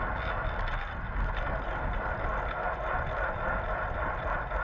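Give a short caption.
Steady wind rush and buffeting over a bicycle-mounted action camera's microphone at racing speed, with road and bike noise from the fixed-gear bike underneath.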